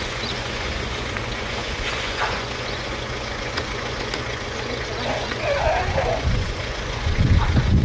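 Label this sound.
vehicle engine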